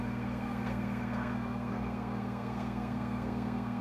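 Steady hum of a projector's cooling fan with a constant low electrical drone underneath, no change in pitch or level.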